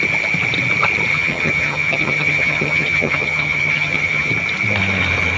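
Night chorus of frogs and calling insects: a steady high-pitched trill that never lets up, with small scattered clicks of handling and a brief low hum near the end.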